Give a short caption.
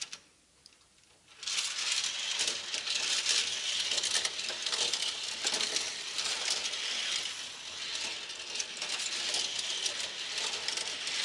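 Die-cast toy cars rolling and rattling down the plastic ramps of a toy parking garage, with sharp clicks as wheels and bodies knock against the track and barriers.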